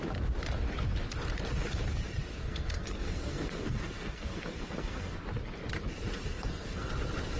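Wind buffeting the microphone on a mountain bike descending a downhill trail, with the bike and tyres clattering over rough ground in scattered sharp knocks and rattles.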